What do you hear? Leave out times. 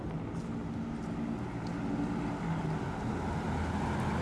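Road traffic: vehicles passing along a street.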